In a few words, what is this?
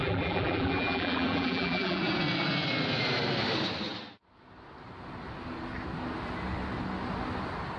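turboprop airliner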